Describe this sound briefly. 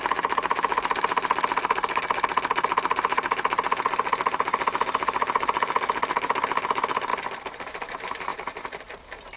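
1902 Bing toy steam engine running fast with a rapid, even mechanical clatter.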